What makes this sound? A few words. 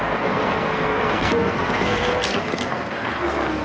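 vehicle engine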